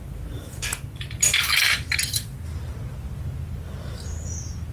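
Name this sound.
plastic parts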